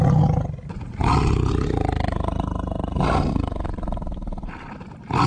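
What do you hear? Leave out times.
Big cats roaring and growling.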